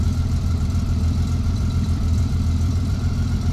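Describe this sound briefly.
Honda Valkyrie's flat-six engine idling steadily while its six carburetors are being synchronized on vacuum gauges.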